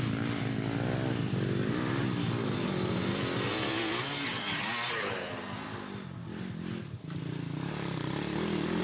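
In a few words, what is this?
motorcycle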